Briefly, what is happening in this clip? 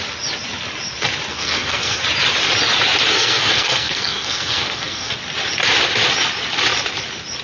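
Dry leaf litter and twigs rustling and crackling, with scattered sharp clicks and snaps.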